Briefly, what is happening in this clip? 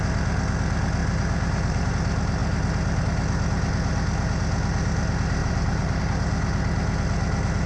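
1996 Chevy K1500's 6.5L turbo diesel idling cold through a straight-piped four-inch exhaust, with a steady diesel clatter.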